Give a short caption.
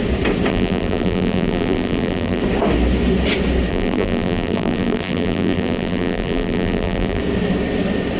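Scattered clicks and knocks of metal parts and hands working inside a Fiat Doblo's front door cavity while a new window regulator is fitted.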